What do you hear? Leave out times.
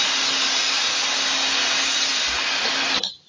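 Steady hiss and crackle of an electric welding arc.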